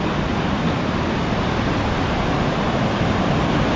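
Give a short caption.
Rushing water, a steady and even rush with no breaks.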